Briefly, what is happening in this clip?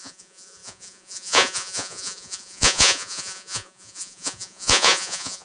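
Bubble wrap being popped with the fingers.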